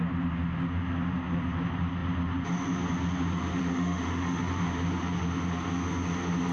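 Twin-turboprop transport plane taxiing with both engines running: a steady propeller drone under a high turbine whine, the whine growing stronger about two and a half seconds in. The sound cuts off abruptly near the end.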